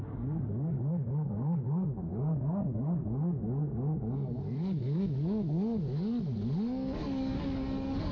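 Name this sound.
jet ski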